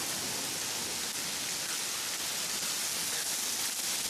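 Heavy thunderstorm rain pouring onto a concrete driveway and street, a steady even hiss.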